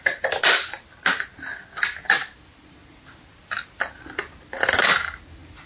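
Scissors snipping stray bits off a clear plastic cup cut into strips, with the thin plastic crackling in the hand: an irregular string of sharp clicks, loudest about five seconds in.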